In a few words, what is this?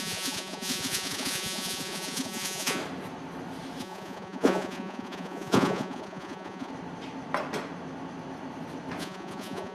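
knife chopping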